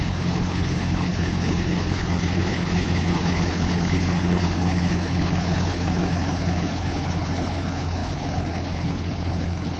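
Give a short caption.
Powertrac Euro 45 Plus 4×4 tractor's diesel engine running steadily under load while pulling a rotary tiller through wet paddy soil.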